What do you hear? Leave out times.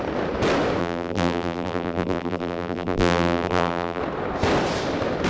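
Fireworks going off at close range: a dense, unbroken run of launch thumps and shell bursts.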